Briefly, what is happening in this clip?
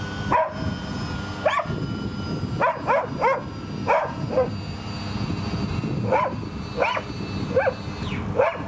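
A dog barking in short, sharp yelps, singly or two and three at a time, over and over.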